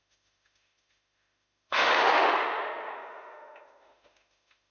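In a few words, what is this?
gunshot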